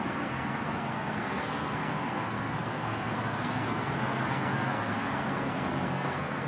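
Steady road traffic noise, an even rushing hum with a faint low engine drone that swells slightly about two-thirds of the way through.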